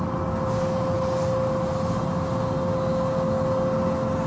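Automatic car wash machinery running: a steady mechanical drone with a constant, unchanging whine over a low rumble.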